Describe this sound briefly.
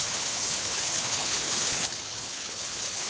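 Waterfall rushing in a steady, loud roar of falling water.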